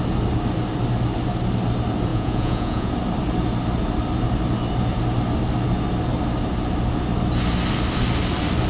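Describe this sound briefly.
SEPTA Kawasaki light-rail trolleys at a loop: a steady low hum from the trolleys' equipment, and a high wheel squeal as a trolley rounds the tight curve of track.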